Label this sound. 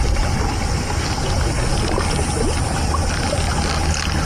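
boat motor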